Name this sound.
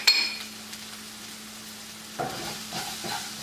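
frying pan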